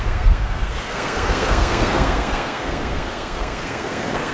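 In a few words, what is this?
sea waves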